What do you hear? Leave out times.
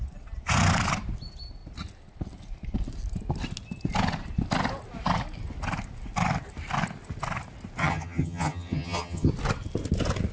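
Horse cantering on a sand arena surface: steady, rhythmic hoofbeats.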